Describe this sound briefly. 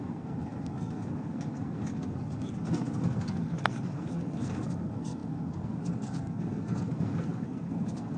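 Steady engine and road noise of a Dodge minivan wheelchair van driving, heard inside the cabin as a low rumble.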